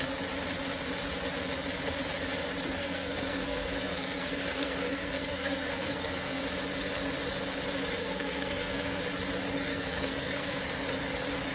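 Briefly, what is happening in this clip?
Car on the move: steady engine hum and road noise, starting abruptly.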